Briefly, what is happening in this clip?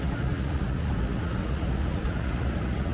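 Steady low rumble of traffic on a rainy city street, with faint scattered ticks of raindrops.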